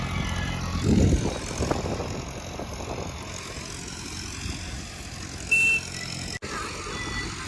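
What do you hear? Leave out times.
Tractor diesel engine running steadily as it puddles a flooded paddy field with a rotavator.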